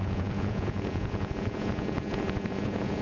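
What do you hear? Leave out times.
Multirotor drone's motors and propellers humming steadily, with wind over the microphone.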